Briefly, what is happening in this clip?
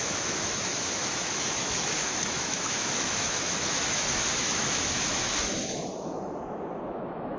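Whitewater rapids rushing and churning right around a kayak, heard close from a camera on the boat.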